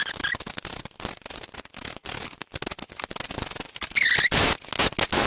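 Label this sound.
ratchet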